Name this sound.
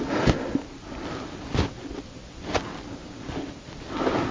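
breathing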